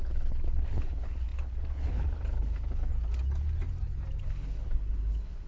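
Vehicle driving on an unpaved dirt road, heard from inside the cab: a steady low rumble of engine and tyres, with frequent knocks and rattles as it rides over the rough surface.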